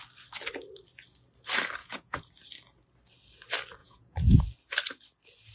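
Soft multicoloured slime being stretched, folded and squeezed by hand, giving irregular crackling and squishing clicks, with one loud, deep squelch a little before the end.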